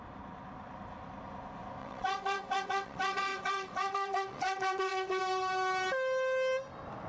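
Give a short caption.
Lorries and cars driving past, with steady tyre and engine noise.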